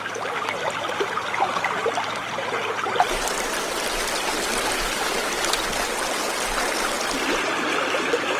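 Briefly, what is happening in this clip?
Shallow stream water rushing and rippling over a sand and gravel bed and around rocks.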